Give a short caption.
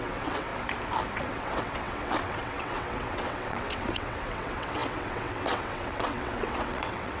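Close-up eating sounds: crisp crunching on a raw bok choy leaf and chewing, in many short irregular crunches.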